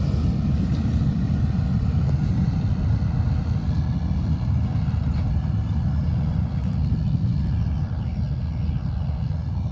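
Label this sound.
tractor engine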